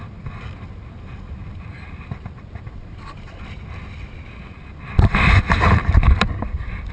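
Steady wind and water noise around a small boat. About four and a half seconds in, a cluster of loud, irregular thumps and rushes breaks in, then fades back to the steady noise.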